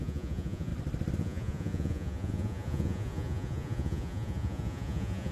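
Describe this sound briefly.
Motor scooters and motorbikes in city traffic.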